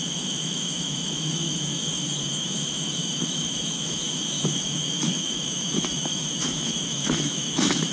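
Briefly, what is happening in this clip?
Steady insect chorus of several high, unbroken tones in tropical rainforest.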